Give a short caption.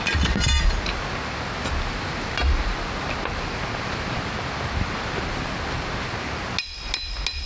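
A hammer driving a lantern pole into the ground.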